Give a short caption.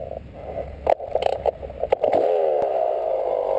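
Motocross bike picked up by a camera on its handlebars: a low, muffled rumble with a few sharp knocks and rattles.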